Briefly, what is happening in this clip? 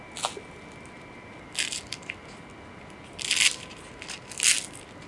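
Crispy French fries scraping and rustling against each other as they are picked off a pile by hand, in short crackly bursts.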